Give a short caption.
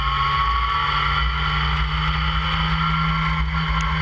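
Open-cockpit track car's engine running hard at speed.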